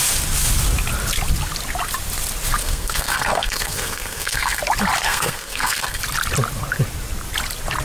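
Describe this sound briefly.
Hands digging and groping through wet mud and shallow ditch water, with irregular squelches, small splashes and wet slaps.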